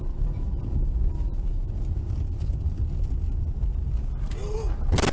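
Car cabin noise picked up by a dashcam: a steady low engine and road rumble. A little over five seconds in, a sudden loud rushing, scraping noise sets in and keeps going.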